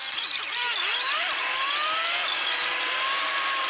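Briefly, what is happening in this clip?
Car driving in city traffic, heard from inside the car.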